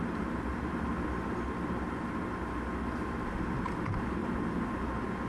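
Steady background hiss and low hum with a faint steady tone, under a few computer keyboard keystrokes: one just after the start and two in quick succession about three and a half seconds in, as a menu choice is typed and entered.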